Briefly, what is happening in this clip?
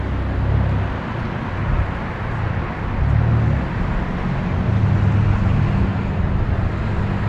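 Ex-1938 London Underground Class 483 electric train moving slowly.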